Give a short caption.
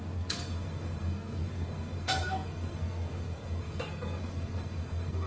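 Cooking utensils clinking against a frying pan and containers, four separate knocks, one of them ringing briefly like metal or glass. Under them runs a steady low hum.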